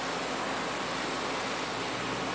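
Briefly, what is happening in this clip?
Steady, loud rushing hiss of wet-mix shotcrete being sprayed from the nozzle of a Sika–Putzmeister spraying machine, with the machine's engine and pump running beneath it.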